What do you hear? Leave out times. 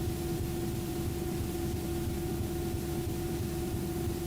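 Playback noise from a blank stretch of videotape: a steady hum with one held tone over faint hiss.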